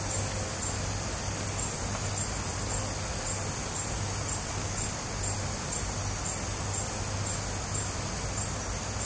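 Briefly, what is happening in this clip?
Night chorus of crickets and other insects: a steady high shrill trill with one call pulsing regularly above it, over a low steady hum.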